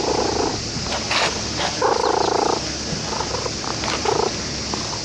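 Orange-and-white cat purring close up, in spells of about a second with short pauses between, loudest near the middle.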